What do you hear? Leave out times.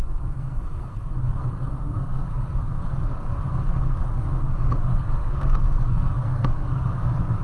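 Wind buffeting the microphone of a helmet-mounted camera on a moving bicycle, with tyre rumble on a rough concrete road: a loud, steady low rumble.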